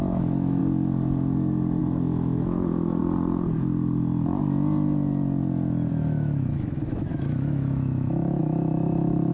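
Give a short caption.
Honda CBR125R single-cylinder four-stroke engine running under way.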